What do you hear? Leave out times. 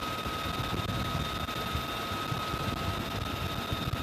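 UH-1Y Venom helicopter heard from inside the cabin: steady turbine and gearbox whine over rotor rumble.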